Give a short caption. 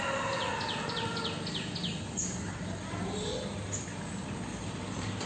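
A bird calling in the background.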